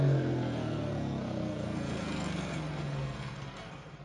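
Ryobi 2300 inverter generator engine running at high speed, its pitch sinking slowly as the engine slows. It fades out near the end.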